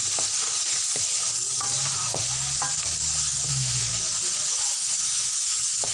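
Shrimps frying and sizzling steadily in butter and oil in a metal pan while a spatula stirs them, scraping and clicking against the pan several times.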